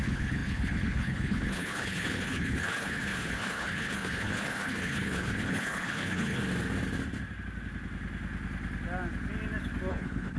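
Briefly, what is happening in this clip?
Triumph Thunderbird Storm's big parallel-twin engine running at idle through a freshly fitted Black Widow de-cat exhaust, which is being checked for leaks.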